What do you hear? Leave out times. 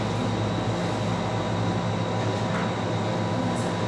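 Cutlery clinking and scraping on plates during a meal.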